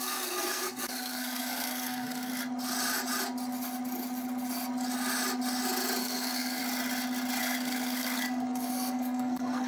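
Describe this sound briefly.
A hand-held turning tool cutting a spinning wooden vase blank on a 750 W BURT wood lathe: a continuous rough scraping and shaving sound over the lathe motor's steady hum.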